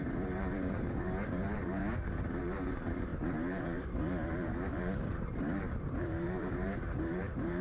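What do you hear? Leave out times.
Enduro dirt bike engine revving hard, its pitch rising and falling again and again with the throttle.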